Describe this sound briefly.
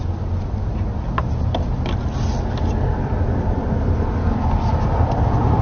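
Fabric wiring-harness tape being wrapped around a wire bundle: rubbing and handling.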